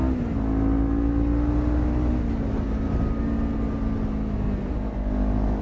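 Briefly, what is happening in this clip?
Sport motorcycle with an aftermarket Yoshimura exhaust being ridden through traffic. The engine note climbs and falls as the bike speeds up and eases off, and dips briefly several times.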